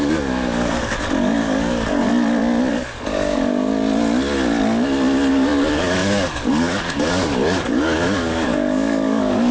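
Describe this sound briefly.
Dirt bike engine revving hard and unevenly, its pitch rising and falling again and again as the throttle is worked up a steep, slippery hill climb.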